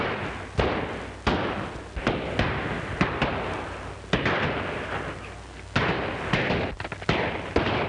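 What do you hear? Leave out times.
A gunfight on an old film soundtrack.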